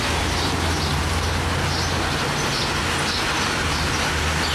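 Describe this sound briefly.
Outdoor ambience: short high-pitched chirps repeating all the way through, over a steady low rumble.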